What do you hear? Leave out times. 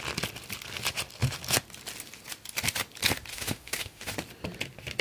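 Oracle cards being handled and drawn from the deck: faint, irregular crinkling and small clicks of cards in plastic sleeves.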